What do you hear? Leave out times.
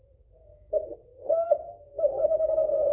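Spotted dove of the Kelantan type (derkuku) cooing loudly: four phrases, each opening with a few short notes and running into a long drawn coo and a shorter falling final note.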